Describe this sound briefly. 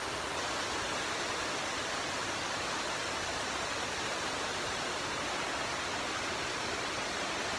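Bousra Waterfall's water falling and rushing over rocks: a steady, even roar of white water with no break.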